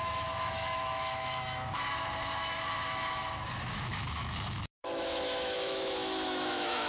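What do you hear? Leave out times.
Diesel freight locomotive's air horn sounding a held chord over the engine rumble as the train passes.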